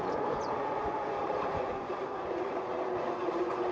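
60-volt Wired Freedom e-bike under way: a steady electric motor whine over tyre and wind noise.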